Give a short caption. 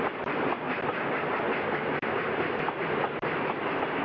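Steam locomotive working a passenger train: the exhaust and the running of the train make a steady noise.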